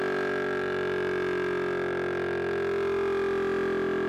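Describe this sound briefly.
Electric rotor-and-stator civil defence siren sounding one steady howl.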